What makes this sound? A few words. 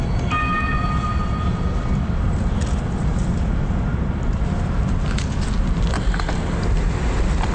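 wind noise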